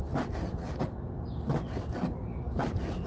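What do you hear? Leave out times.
Cleaver chopping goat skin on a plastic cutting board.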